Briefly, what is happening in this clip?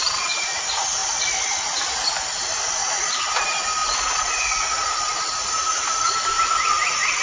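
Outdoor ambience of insects: a steady, high-pitched chirring.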